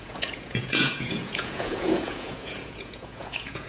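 A metal fork clinks sharply once against a ceramic plate about a second in, with a few lighter clicks of cutlery and soft chewing.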